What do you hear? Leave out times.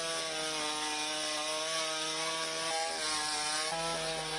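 Petrol chainsaw running steadily as it cuts a fallen tree trunk, its pitch wavering slightly under load.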